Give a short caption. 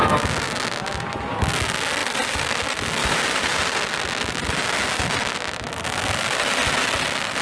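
Fireworks: the hiss and crackle of a pyrotechnic waterfall of falling sparks.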